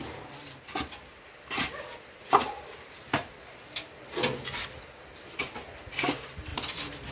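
Concrete hollow blocks clunking and knocking as they are lifted and set down on a truck bed, about eight sharp knocks at uneven intervals.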